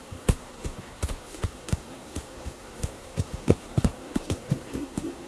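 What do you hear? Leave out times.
Dull thumps of hands patting grass turf down onto an earth roof.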